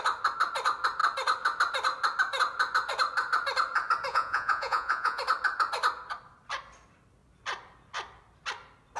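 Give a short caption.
Caged chukar partridge calling.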